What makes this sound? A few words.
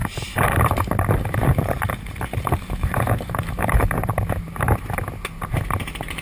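paintball marker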